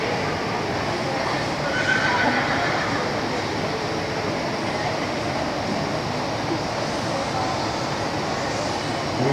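A horse whinnying briefly about one and a half seconds in, over the steady murmur of an indoor show arena with people talking.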